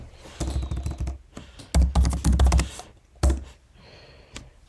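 Typing on a computer keyboard: two quick runs of keystrokes, then a couple of single key presses near the end.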